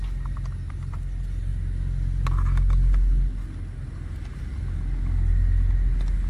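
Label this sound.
rumble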